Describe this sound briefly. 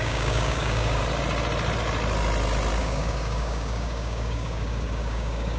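Old Belarus MTZ tractor's diesel engine running steadily under load while pulling a rotary tiller through the soil.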